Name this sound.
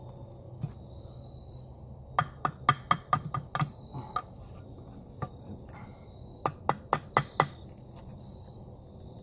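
hatchet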